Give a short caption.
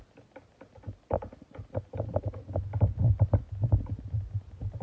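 Wooden craft stick stirring water-based clear gloss in a glass jar, mixing in powdered food colouring, with quick irregular clicks and scrapes of the stick against the glass.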